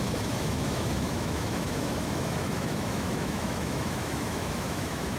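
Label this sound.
ocean surf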